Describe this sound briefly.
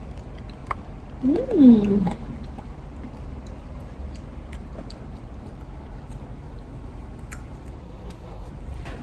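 A person chewing food with faint wet mouth clicks and small ticks scattered throughout.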